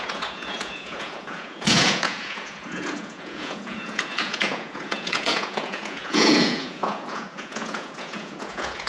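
A single shot from a KalibrGun Cricket II .22 PCP bullpup air rifle: one sharp pop about one and a half seconds in. A few seconds later come several light mechanical clicks as the side lever is cycled to chamber the next pellet, then a brief rustle.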